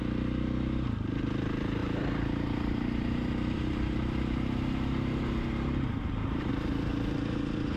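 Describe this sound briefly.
A motor vehicle engine running steadily.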